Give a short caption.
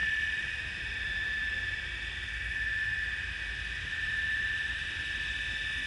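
700-size radio-controlled helicopter with Radix main blades hovering just above the ground: a steady high whine over a low rumble, swelling and easing slightly as it holds position.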